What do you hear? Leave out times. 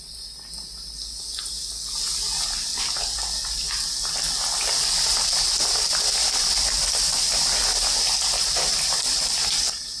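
Breaded bread pocket pies deep-frying in a pan of cooking oil.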